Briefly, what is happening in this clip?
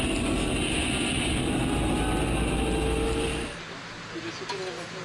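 Electric cars driving on a race track.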